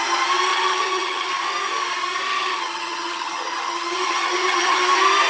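Small quadcopter drones' electric motors and propellers buzzing in flight, a steady high whine whose pitch wavers slightly as they hover. It softens a little near the middle and then comes back up.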